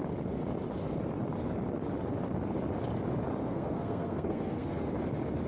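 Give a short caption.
A motorcycle riding at speed on a gravel road: steady wind rush on the microphone over the running engine and the tyres on loose stones.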